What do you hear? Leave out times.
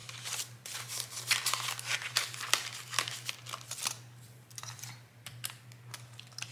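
Crinkling and rustling of a clear plastic binder pocket and paper banknotes as cash is handled and tucked into a budget binder envelope.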